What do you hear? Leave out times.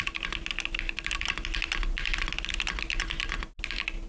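Continuous fast typing on a Bakeneko60 mechanical keyboard with EVA foam and Kinetic Labs Husky linear switches, lubed on the rails and springs.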